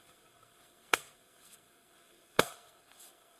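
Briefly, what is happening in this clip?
Axe chopping firewood on a chopping block.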